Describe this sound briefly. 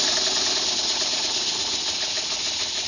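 Small brass twin-cylinder double-acting oscillating engine running on compressed air, with a steady hiss of exhausting air.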